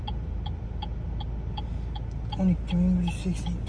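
A car's turn-signal indicator clicking evenly, about two and a half clicks a second, over a steady low hum inside the car's cabin.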